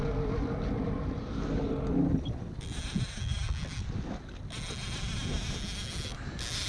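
Sea-Doo personal watercraft engine running low and steady, its tone dropping out about two seconds in. After that, wind buffeting the microphone over choppy water.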